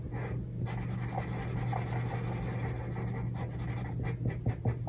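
Felt-tip marker scratching faintly on a paper card as small squares are coloured in, short strokes that come quicker and thicker in the last couple of seconds.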